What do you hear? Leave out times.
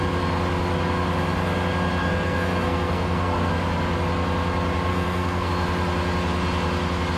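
Ventrac 4500Z compact tractor's diesel engine running at a steady throttle while its 72-inch finish mower deck cuts tall grass, heard from inside the enclosed cab. The drone holds an even pitch throughout.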